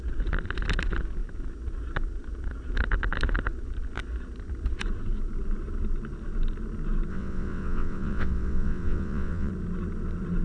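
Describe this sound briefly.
Steady rumble of wheels rolling over wet paving, mixed with wind on the microphone.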